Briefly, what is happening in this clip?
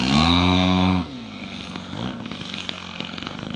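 Radio-control aerobatic model plane's motor and propeller, throttled up and down as it flies.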